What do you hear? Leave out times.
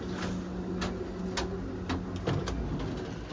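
Amtrak Superliner train in motion, heard while crossing between cars: a steady low rumble with repeated sharp clanks and rattles, and the hiss of a push-button sliding end door.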